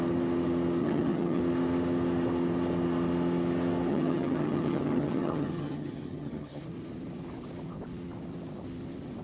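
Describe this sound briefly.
Speedboat engine running at high revs.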